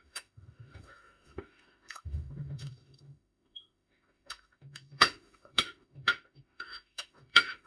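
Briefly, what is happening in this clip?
Close-up eating sounds of a person chewing rice and chicken in vegetable sauce.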